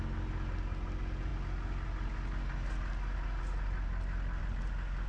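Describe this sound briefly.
M1008 CUCV's 6.2-litre diesel V8 idling steadily.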